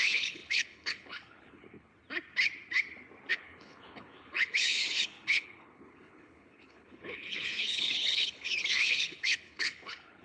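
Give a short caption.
Baby baboon screaming.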